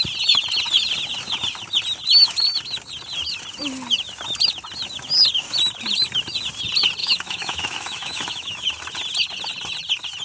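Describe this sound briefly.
A crowd of day-old chicks and turkey poults peeping without pause, many short high cheeps overlapping in a dense chorus.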